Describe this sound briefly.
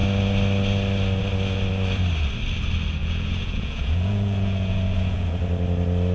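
Motorcycle engine running under way, with wind rushing past the helmet-mounted microphone.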